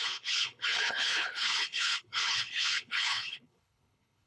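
Rhythmic rubbing strokes as the water-soaked, laser-engraved leather is wiped down to clear the laser soot: about nine short, scratchy wipes, then they stop about three and a half seconds in.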